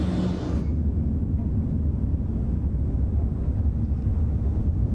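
Jet engine sound of the Bloodhound SSC's EJ200 played back over a hall's loudspeakers: a high whine that cuts off about a second in, leaving a deep, steady rumble.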